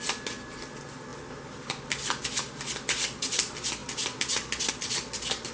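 A tarot deck being shuffled by hand: a fast, uneven run of crisp card flicks and taps, thinning out for a moment about half a second in and then quickening again.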